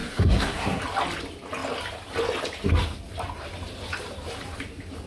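Water sloshing and splashing as wet cattle feed is stirred by hand in a concrete trough, with two dull thumps, one about half a second in and one near three seconds in.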